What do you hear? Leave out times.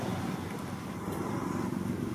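A steady low hum.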